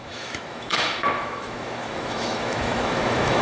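Burger press being worked while pressing sausage patties by hand: a couple of faint clicks, then one sharp clack about half a second in, followed by quiet handling noise.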